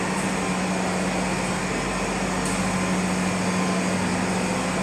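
Olive-oil mill machinery running, a loud steady mechanical hum with a constant low drone.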